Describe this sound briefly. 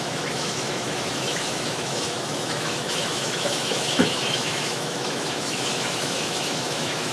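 Faucet running steadily as hands are washed under it.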